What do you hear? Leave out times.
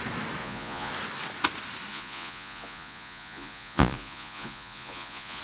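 An SUV's rear liftgate being pulled shut.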